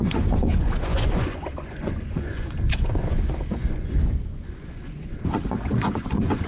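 Wind buffeting the microphone over water lapping against a plastic fishing kayak, with a few sharp clicks and knocks.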